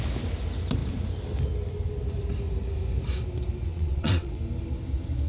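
Seibu 2000 series electric train running, heard from on board: a steady low rumble of wheels on the rails with a faint whine that slowly falls in pitch, and a second whine starting to rise near the end. Two sharp knocks, about a second in and about four seconds in.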